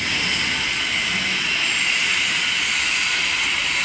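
Steady hissing workshop machinery noise, with one sharp metallic clink right at the start, like a steel wrench knocking the pellet mill's roller bolts.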